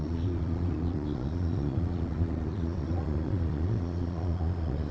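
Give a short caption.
Birds chirping in a dawn chorus over a steady low hum of distant traffic.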